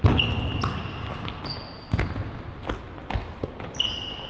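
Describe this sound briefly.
Futsal ball being played and struck on a wooden sports-hall floor: about half a dozen thuds of foot and ball on the floor, with a few short high squeaks of indoor court shoes.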